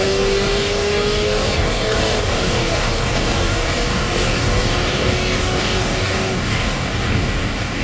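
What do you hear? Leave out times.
Supercharged V8 at full throttle, heard from inside the car: the engine note climbs steadily in pitch.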